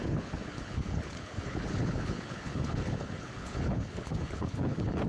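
Heavy rain and hail driven by gale-force wind, with gusts buffeting the microphone in low rumbling waves; the strongest gust comes near the end.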